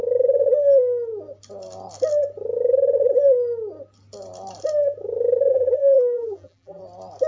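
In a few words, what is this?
dove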